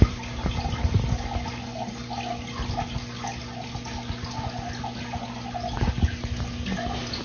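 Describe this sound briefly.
Water running and bubbling in a fish tank, over a steady low hum from the tank's pump.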